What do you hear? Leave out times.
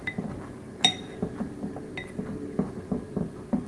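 Wooden chopsticks knocking and clinking against a glass mixing bowl as egg-soaked baguette slices are turned and pressed, in irregular light taps with a few short glassy rings.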